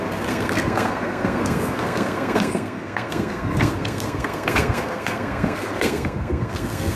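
Scissors slicing along packing tape on a cardboard carton, with scattered sharp clicks and the rustle of tape and cardboard.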